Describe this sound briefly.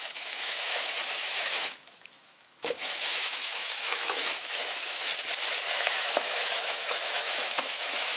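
A thin plastic carrier bag rustling and crinkling as hands rummage in it and take food containers out. It rustles in two stretches.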